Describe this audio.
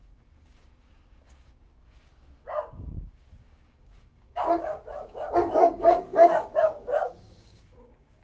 May 5 2022 111255 PM dogs barking
Auidio of dogs barking from a car at night recorded from sidewalk
barking, dog, pets, dogs, bark, barks, growling, dogs-barking